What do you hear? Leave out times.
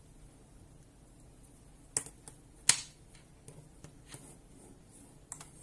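Handling noise from a plastic USB wall charger and a USB cable being picked up, turned over and laid down on a mat: scattered light clicks and taps, with a handful of sharper clicks standing out.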